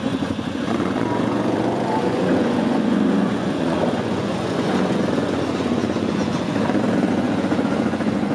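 ATV (quad bike) engines running in mud, the revs rising and falling unevenly as a bogged quad is worked free.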